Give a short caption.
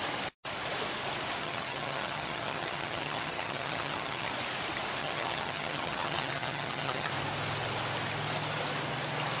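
Shallow river water running steadily, a continuous even rush of flowing water.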